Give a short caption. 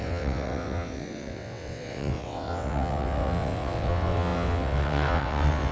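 Propeller aircraft engine running and growing steadily louder as it approaches, with a high whine that slowly rises in pitch over a low steady drone.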